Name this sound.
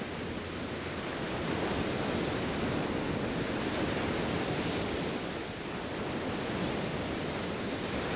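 ocean surf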